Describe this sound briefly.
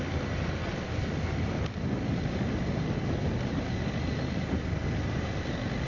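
Vehicle running steadily at road speed, heard from on board, with a constant rumble and a thin high whine.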